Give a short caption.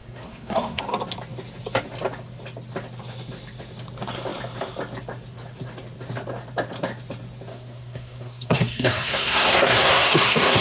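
Seawater hissing in past a sailboat's paddlewheel speed sensor as it is unscrewed from its through-hull fitting, with small clicks of handling.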